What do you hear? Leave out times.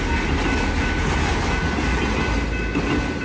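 Freight train of autorack cars rolling past at speed: a steady rumble with a rapid, even clickety-clack of wheels over the rail joints, and a steady high ringing tone above it.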